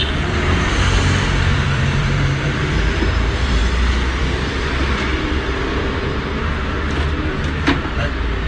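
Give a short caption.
Steady low rumble of road traffic, swelling now and then.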